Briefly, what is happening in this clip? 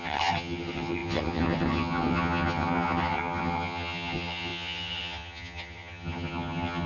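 Scuba regulator exhaust bubbles gurgling underwater in long surges as a diver breathes out, easing between breaths. A few sharp knocks.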